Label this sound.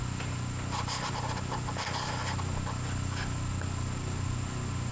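hands handling tinder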